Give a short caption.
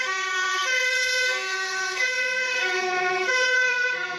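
Fire engine's two-tone siren alternating evenly between a high and a low note.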